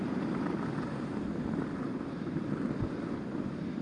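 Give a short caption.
Skis running down a groomed piste: a continuous scraping hiss of the edges on packed snow that swells with each turn, mixed with wind rushing over the microphone.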